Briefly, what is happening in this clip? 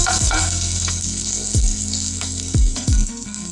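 Hot oil sizzling steadily in a non-stick kadai as cashews, urad dal, chana dal and mustard seeds fry in it.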